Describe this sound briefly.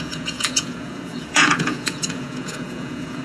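Scissors snipping through a sheet of rolled pie dough: a few faint clicks of the blades.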